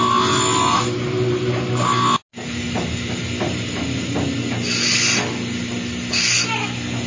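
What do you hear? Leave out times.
Bench grinder motor running steadily while small steel tari (gamecock spur) blades are pressed against the spinning wheel.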